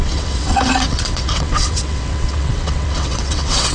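Keystrokes on a computer keyboard: a quick run of clicks about a second in, then a few scattered ones, over a steady low electrical hum.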